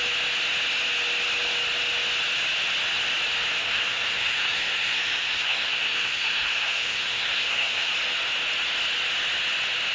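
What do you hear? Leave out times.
Steady rain falling: a constant, even hiss.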